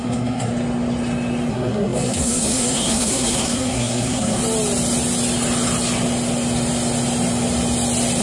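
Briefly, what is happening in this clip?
Small countertop microwave oven running: a steady hum.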